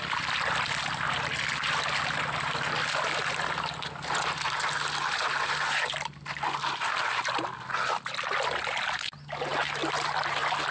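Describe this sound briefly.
Water sloshing and trickling in a plastic gold pan as it is swirled and dipped in a shallow stream, washing sand away to leave the heavier gold-bearing material.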